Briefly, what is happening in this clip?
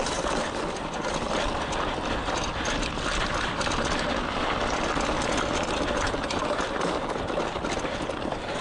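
Mountain bike ridden along a dirt trail: tyres running over dirt and gravel, with frequent knocks and rattles from the bike over bumps and a low rumble of wind on the microphone.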